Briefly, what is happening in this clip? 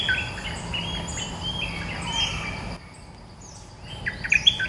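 Bulbul (Thai 'nok dok taeng') singing in repeated bouts of quick, bubbling whistled phrases, with short pauses between bouts. A steady thin high insect-like buzz runs underneath.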